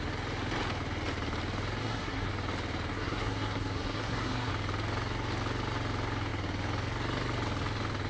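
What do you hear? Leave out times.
Motorcycle engine running steadily at low speed while the bike rides over a rough cobblestone track, with scattered knocks and rattles from the stones.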